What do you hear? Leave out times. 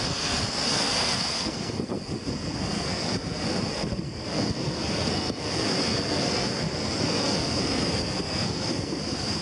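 Heavy storm surf crashing and churning against a rocky shore, with strong wind buffeting the microphone.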